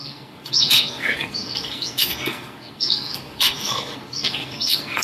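Burpees on a brick patio: four sharp impacts of hands and feet hitting the bricks, about one every second and a half.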